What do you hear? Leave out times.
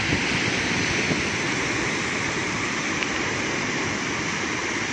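Sea surf breaking and washing up a sandy beach, a steady rush, with wind buffeting the microphone.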